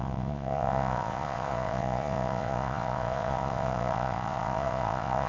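Chainsaw running at high revs, coming in about half a second in, its pitch sagging and recovering as it cuts into fallen tree limbs, over a steady low rumble.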